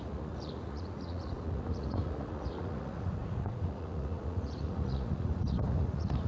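A football being struck: a couple of light touches, then a sharp kick about six seconds in, the loudest sound, and a second thud half a second later as the ball reaches the goalkeeper.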